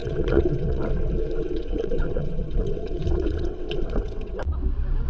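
Muffled underwater sound of moving seawater just below a choppy surface, with a steady low hum and scattered small clicks and bubbles.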